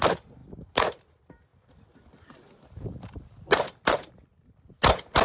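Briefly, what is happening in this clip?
Seven shots from a Benelli M2 semi-automatic shotgun.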